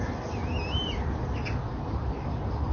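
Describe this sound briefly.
Small birds chirping in short rising-and-falling phrases, several times, over a steady low background rumble.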